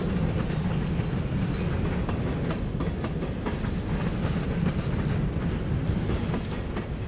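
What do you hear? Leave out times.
Empty covered hopper cars of a freight grain train rolling past at a steady speed, their steel wheels running on the rails in a continuous, even noise.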